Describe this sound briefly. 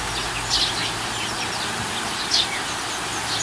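River water flowing steadily.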